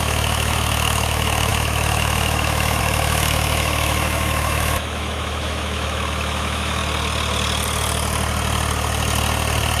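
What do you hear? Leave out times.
Swaraj 855 FE tractor's three-cylinder diesel engine running steadily under load as it pulls a rotavator through flooded paddy mud.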